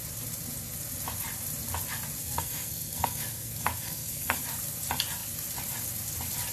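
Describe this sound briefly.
Sliced onions sizzling in hot oil in a frying pan, a steady hiss scattered with sharp little pops and crackles.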